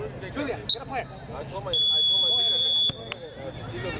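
Referee's whistle on a soccer pitch: a short high blip about a second in, then one long steady blast of a little over a second that cuts off suddenly, over sideline voices.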